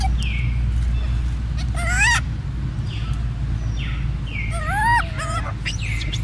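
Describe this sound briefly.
High animal calls.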